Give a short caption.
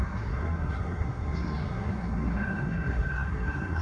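Distant BNSF freight train approaching: the faint, steady hum of its diesel locomotives.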